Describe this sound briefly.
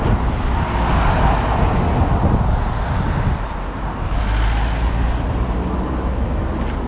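Road traffic going past.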